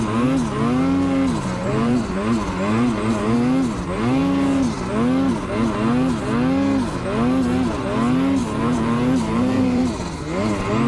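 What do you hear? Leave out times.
Mountain snowmobile's two-stroke engine revving hard under load in deep snow.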